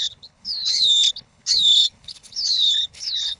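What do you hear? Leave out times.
Skylark chicks calling.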